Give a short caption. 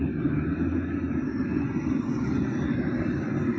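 Vintage stationary engine with large flywheels running steadily, a continuous low mechanical clatter.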